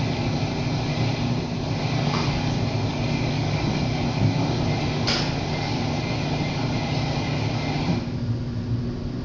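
Steady mechanical whooshing with a faint hum, like an indoor appliance running, with a single sharp click about five seconds in. The whooshing drops noticeably about eight seconds in.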